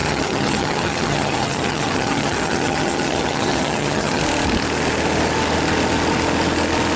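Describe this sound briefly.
Rental racing kart's engine heard onboard, its pitch falling and rising as the kart slows for corners and accelerates out of them, over steady wind and road noise.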